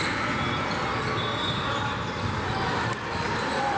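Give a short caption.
Basketball game sounds in a gym: a ball dribbling on the hardwood court and sneakers squeaking briefly, over a steady hubbub of spectators.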